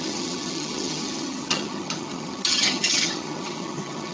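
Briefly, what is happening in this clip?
Metal spatula knocking and scraping against a steel wok while stir-frying, in scattered sharp clanks and small clusters, over the steady hum of an induction cooktop. The last loud clank comes as the stainless steel lid is set on the wok.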